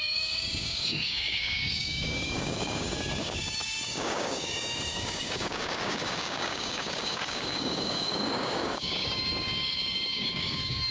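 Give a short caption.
Zipline trolley pulleys whining along the steel cable at speed, mixed with wind rushing over the microphone.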